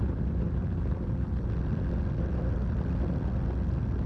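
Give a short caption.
Light single-engine propeller aeroplane in flight: the engine and propeller drone steadily, mixed with a heavy rush of wind over a camera mounted under the wing.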